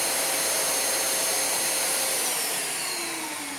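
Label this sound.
router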